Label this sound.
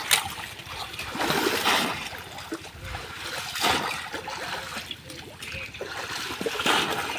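water splashing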